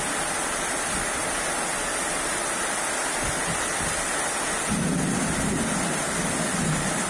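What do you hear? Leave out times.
Heavy rain pouring steadily on roofs and street, with a few short low rumbles of thunder.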